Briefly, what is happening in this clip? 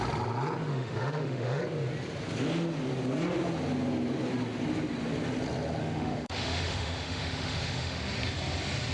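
Fox-body Ford Mustang V8 engines running with a steady low exhaust rumble, revving up a few times as the cars move around the lot.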